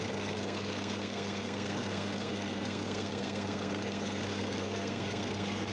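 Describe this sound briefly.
Homemade wood lathe running: its electric motor hums steadily while a hand chisel held against the spinning wooden workpiece cuts into it, a dense continuous noise over the hum.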